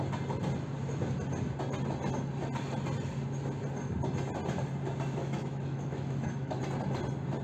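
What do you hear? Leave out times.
Freight train of flatcars rolling past at close range: a steady, unbroken rumble of steel wheels on rail with a continuous light clatter over the rail joints.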